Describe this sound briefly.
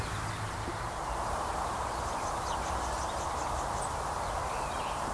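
Birds chirping and trilling, over a faint, steady low drone from a distant GM 071 class diesel locomotive.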